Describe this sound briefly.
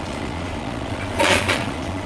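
Commercial kitchen work: three short clatters of metal pots and utensils being handled.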